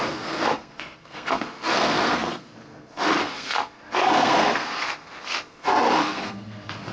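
Hand tool rubbed and scraped over a wall surface in about ten uneven strokes, dying down near the end.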